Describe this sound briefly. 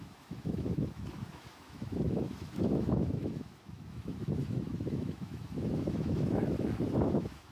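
Wind buffeting the microphone in strong gusts: a low rumble that swells and drops.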